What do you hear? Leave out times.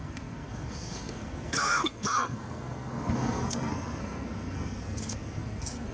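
Steady street traffic noise.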